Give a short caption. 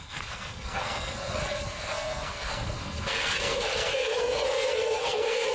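Hand-cranked ice auger boring through lake ice.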